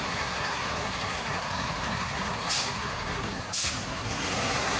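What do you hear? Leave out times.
Several old cars and a flatbed tow truck driving past one after another, their engines rising and falling in pitch as they pull away and go by.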